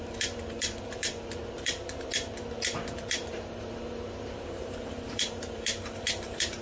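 Hand spark lighter squeezed again and again at a gas torch's tip, snapping about eleven times: seven in quick succession, a pause of about two seconds, then four more. The torch does not catch.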